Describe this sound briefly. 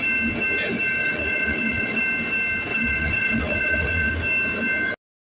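A freight train of autorack and double-stack container cars rolls steadily past a grade crossing, with a low rumble and the clatter of wheels on rail joints.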